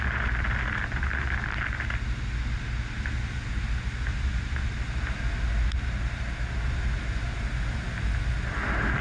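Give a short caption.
D&S IQ Soft Touch rollover car wash working over a car: a steady wet rush of water and machinery with a low hum.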